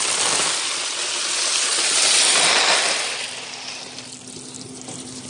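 Water and a mass of glass marbles pouring off the end of a rain-gutter marble run into a water-filled trough. The splashing rush swells to its loudest about halfway through, then dies away.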